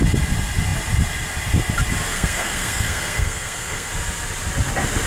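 Steady hiss of steam from the Lambton Hetton & Joicey Colliery tank locomotive No. 29, with a few low thumps in the first second.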